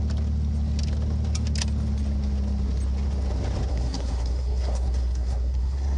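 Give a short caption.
Off-road 4x4's engine running at low speed, heard from inside the cab as it crawls over rough ground, with scattered rattles and clicks.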